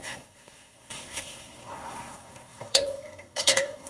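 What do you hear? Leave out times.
Metal brake parts being handled and fitted at a rear disc brake caliper. There are soft scrapes and rattles, and a few sharp metallic clinks that ring briefly.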